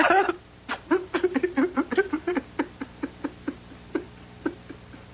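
A man's voice: a loud vocal outburst at the start, then a run of short, pitched, breathy pulses, about four a second, that space out and fade near the end, as in convulsive laughing or sobbing.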